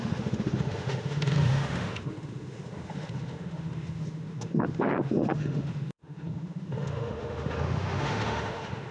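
Fishing boat's engine running steadily, with wind and water hiss over it. A short loud burst comes about halfway through.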